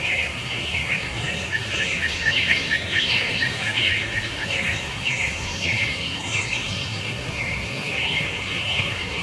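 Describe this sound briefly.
Spring woodland songbirds chirping and singing throughout.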